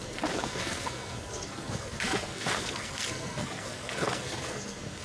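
Water of a reservoir sloshing and lapping, with a short splash about every second or two.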